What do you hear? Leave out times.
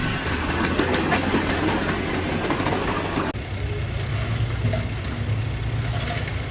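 Diesel engine of heavy earthmoving equipment running steadily.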